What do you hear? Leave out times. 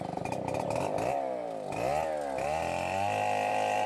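Stihl chainsaw running and revving up and down over and over as it cuts through brush and small stems.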